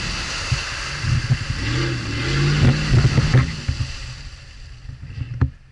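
Dodge Ram pickup's engine revving up and down as the truck churns through deep mud and slush, fading away in the last couple of seconds.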